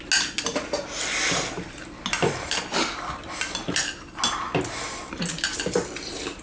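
Chopsticks and spoons clinking and tapping against small bowls and an electric hotpot pan as several people eat, in many short, irregular clicks. There is a brief rush of noise about a second in.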